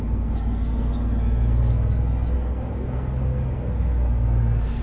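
Ford F-150's 5.0-litre V8 running steadily at a raised idle around 2,000 rpm, heard from inside the cab, working freshly added oil treatment through the warm engine. The rumble swells slightly twice as the revs are held.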